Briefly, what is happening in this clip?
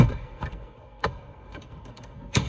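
Sharp plastic clicks and knocks from the 2008 Ford F-350's dashboard trim being worked loose by hand.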